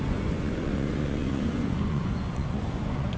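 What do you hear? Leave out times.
Steady rumble of road traffic and wind on the microphone of a moving bicycle's camera.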